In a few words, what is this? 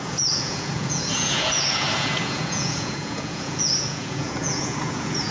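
bird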